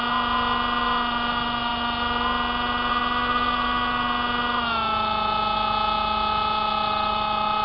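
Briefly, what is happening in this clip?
The Hubsan Spy Hawk FPV plane's electric motor and propeller whining steadily in flight, heard close up from its onboard camera.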